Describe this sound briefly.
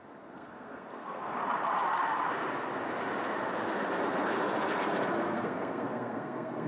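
A formation of BAE Hawk jet trainers passing overhead, their turbofan engines making a steady jet roar.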